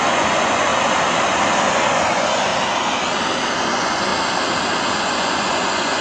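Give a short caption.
Handheld propane torch burning with a steady roar while heating a small steel carving burr red-hot.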